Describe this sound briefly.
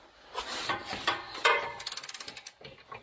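Hand socket ratchet clicking in short runs of strokes as nuts are run onto the rear suspension brace bolts.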